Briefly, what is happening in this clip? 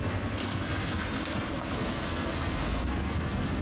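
Heavy diesel earthmoving machinery running steadily under load, with a deep engine rumble and scattered metallic clanks and rattles.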